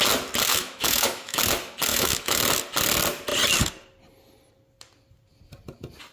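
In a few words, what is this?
impact wrench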